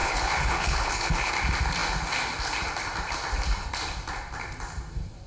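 Applause: scattered handclaps that thin out and die away about four and a half seconds in, with a few low thuds.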